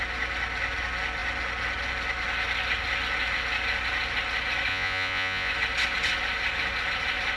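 Soundtraxx Tsunami DCC sound decoder in an HO-scale GP9 model playing its dynamic brake effect: a steady whir of the brake-grid blower fans over the idling diesel, heard through the model's small speaker.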